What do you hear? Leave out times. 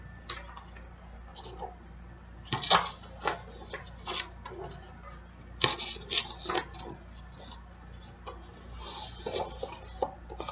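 A paper lyric sheet being handled: rustling and scattered light taps and knocks.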